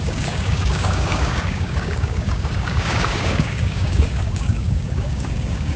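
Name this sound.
kayak paddle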